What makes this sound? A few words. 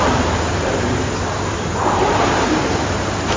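rowing machine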